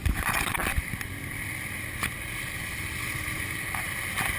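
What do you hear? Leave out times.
Motorcycle engines running at low revs with wind on the microphone, a steady low rumble.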